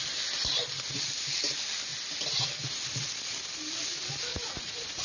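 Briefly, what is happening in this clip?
Cauliflower florets frying in hot mustard oil in an aluminium kadai: a loud, steady sizzle with a metal spatula scraping and clicking against the pan as they are stirred.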